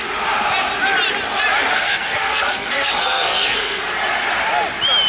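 Football stadium ambience: a steady hiss with scattered distant shouts and calls.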